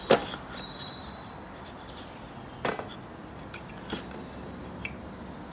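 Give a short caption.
A few scattered, separate sharp wooden knocks over a faint steady background.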